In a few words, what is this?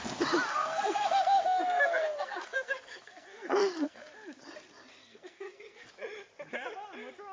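splash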